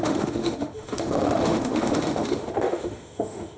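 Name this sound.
mower engine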